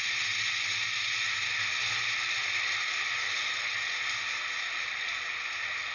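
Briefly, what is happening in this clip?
Hot oil in an outdoor turkey fryer violently sizzling and boiling over as a turkey is lowered in, the spilled oil catching fire.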